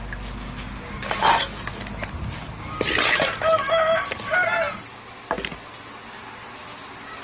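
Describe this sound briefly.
Sharp clinks and knocks of a spatula against metal cookware.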